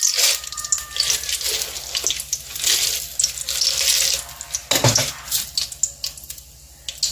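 Whole spices (bay leaves, cinnamon sticks and cardamom pods) sizzling and crackling in hot oil in an aluminium pot, the sizzle thinning in the second half. A soft knock about five seconds in.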